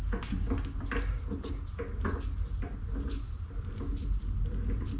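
Irregular light clicks and knocks as a bench drill's quill and chuck are worked by hand, lowering a bar onto a die held in a die stock to start a thread, over a steady low hum.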